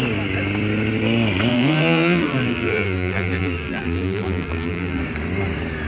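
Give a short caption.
Sport motorcycle engine revving up and down as the stunt rider works the throttle through a wheelie.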